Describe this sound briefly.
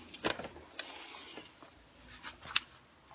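Sparse light metallic clicks and clinks of small door-lock hardware and screws being handled and picked through.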